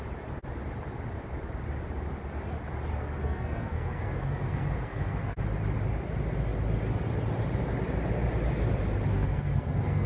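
Steady road traffic: a low rumble of engines and tyres from vehicles crossing a road bridge, growing slightly louder toward the end.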